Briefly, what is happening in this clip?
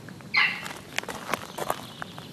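Light footsteps crunching on gravel, with a few short high-pitched animal calls.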